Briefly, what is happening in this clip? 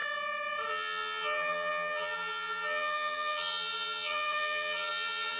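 German fire engines' two-tone sirens (Martinshorn) sounding, the pitch stepping back and forth between two notes as the trucks leave on an emergency run.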